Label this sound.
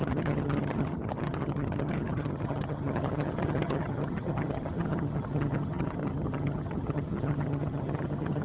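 wind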